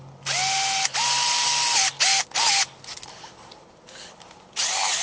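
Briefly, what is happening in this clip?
Cordless drill running a stepped drill bit in several short bursts.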